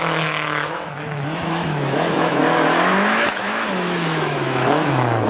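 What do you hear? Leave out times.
Lancia Delta HF Integrale rally car's turbocharged four-cylinder engine at racing speed. Its note rises and falls repeatedly with throttle lifts and gear changes as the car comes through the bends.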